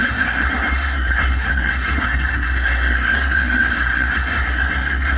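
Off-road race buggy running at speed over desert dirt, heard from onboard: a steady engine drone with a heavy low rumble underneath.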